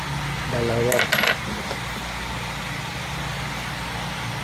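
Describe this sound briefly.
20-peso bimetallic coins clinking as they are set down on a wooden table.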